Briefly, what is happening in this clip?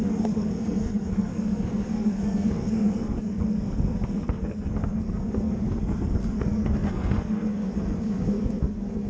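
Steady wind rush and low rumble on the microphone of a bike-mounted camera riding at race speed in a pack of road bikes.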